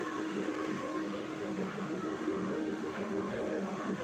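Steady room noise: an even hiss with a faint low hum, with no distinct events.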